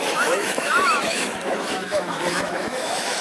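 Spectators chattering, with a radio-controlled monster truck driving across loose gravel.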